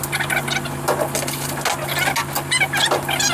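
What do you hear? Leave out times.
Handling noises as styrofoam packing blocks are worked out from under a steel roller cabinet on a trailer: irregular knocks, scrapes, squeaks and rustling over a steady low hum.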